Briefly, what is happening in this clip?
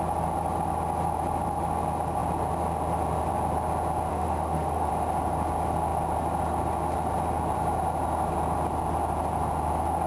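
Cessna 172H's six-cylinder Continental O-300 engine and propeller droning steadily, heard from inside the cabin on approach to a landing.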